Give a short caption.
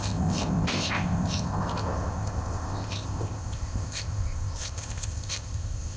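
Steady high-pitched insect drone of crickets or cicadas.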